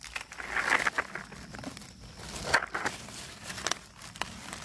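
Dry fallen leaves rustling and crackling in irregular bursts as a hand moves through the leaf litter to pick mushrooms.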